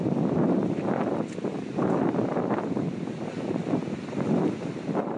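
Wind buffeting the microphone in uneven gusts, swelling and dipping, fading out near the end.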